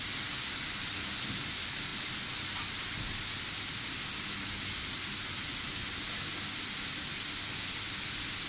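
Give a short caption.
Steady hiss, even throughout, with a faint low hum underneath.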